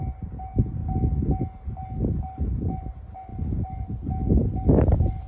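Railway level-crossing warning bell ringing, an even repeated ding about twice a second, over irregular low rumbling gusts of wind on the microphone.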